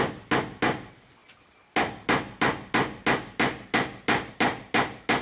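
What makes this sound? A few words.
wood chopping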